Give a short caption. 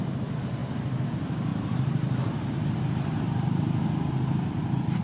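Steady low rumbling background noise.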